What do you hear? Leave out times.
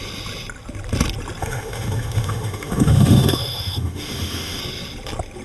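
Underwater recording of a scuba diver's breathing.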